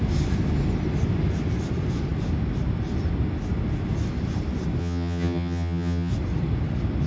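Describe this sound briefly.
Graphite pencil scratching on sketchbook paper in many short, irregular strokes, over a steady low rumble.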